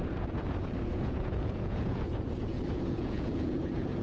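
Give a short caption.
Racing kart engine running hard, heard from a camera mounted on the kart. The engine note rises and falls with the throttle through the corners, with wind buffeting the microphone.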